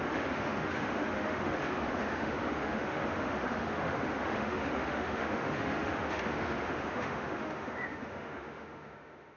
대한민국 서울특별시 서초구 반포4동 고속터미널 4층 - Seoul Express Bus Terminal, 4F, Old Escalator
Seoul Express Bus Terminal, 4F, old escalator making low clanging noise with no passenger around.
서울 고속버스터미널 경부선 4층, 오래된 에스컬레이터 소음
9 September 2019, 17:21